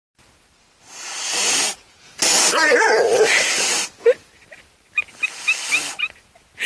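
Animal vocal sounds: a breathy rush, then a loud call of about a second and a half with wavering pitch, followed by a few short faint squeaks.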